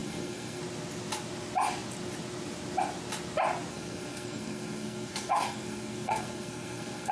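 Sleeping Yorkshire terrier giving about six short, faint barks at uneven intervals, the soft sleep-barking of a dog that may be dreaming.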